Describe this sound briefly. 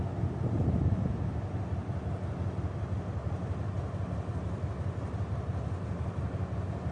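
Alsthom diesel-electric locomotive 4128 with its engine working under load as it pulls a passenger train away from the platform.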